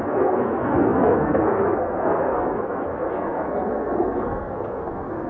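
Jet noise from a Mitsubishi F-2B's single F110 turbofan as the fighter banks and climbs away: a loud, rough rumble that peaks about a second in, then slowly eases.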